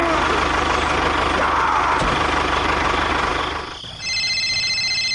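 Mini DIY model tractor driving through wet mud, with a steady engine-like running noise over a low hum. About three and a half seconds in it drops to a quieter steady sound carrying thin high whining tones.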